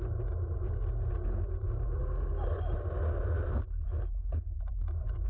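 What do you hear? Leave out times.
Electric scooter riding over coarse asphalt, heard from a camera mounted low beside the rear wheel. There is a steady, loud low rumble from the tyre on the road surface.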